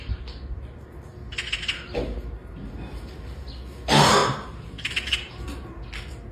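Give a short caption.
Magpies giving rattling alarm chatter, the way they mob a predator such as a cat in their tree.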